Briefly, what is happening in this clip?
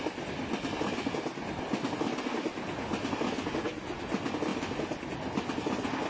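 Passenger train coaches rolling past at close range over a steel truss railway bridge: a loud, continuous rumble of wheels on rails, broken by rapid clacks as the wheels cross the rail joints.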